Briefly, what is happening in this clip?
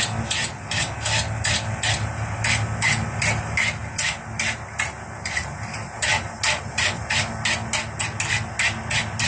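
Vegetable peeler scraping the skin off a lotus root.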